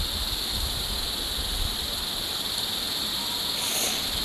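A steady high-pitched hiss, with a low rumble of wind on the microphone fading out in the first moment and a brief brighter rustle about four seconds in.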